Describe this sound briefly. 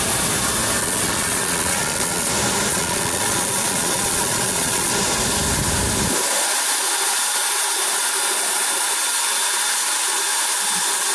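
Steady hissing noise of solar-panel recycling machinery running.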